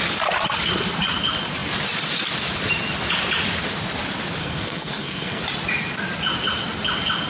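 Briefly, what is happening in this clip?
Rubber boots stepping in wet mud and leaf litter.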